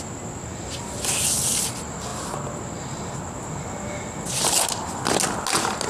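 Hula hoop being kicked up off a concrete driveway with a boot: soft scuffing, then a quick run of sharp knocks and clatters as the hoop and boot strike the concrete in the last two seconds.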